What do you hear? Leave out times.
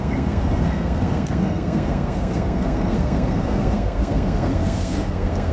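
A lash-up of several CSX diesel locomotives passing close by: a steady, deep engine drone over the rumble of steel wheels on the rails.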